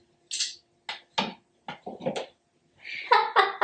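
A woman laughing: short breathy bursts at first, then a run of voiced "ha-ha" pulses near the end.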